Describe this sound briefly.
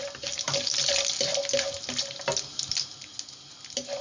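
Cashew nuts and whole spices frying in hot sesame oil in a nonstick pan: a sizzle with sharp crackles, and a wooden spatula scraping and tapping the pan as they are stirred.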